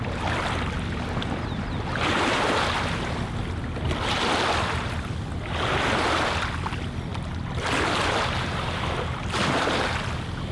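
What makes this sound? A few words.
lake waves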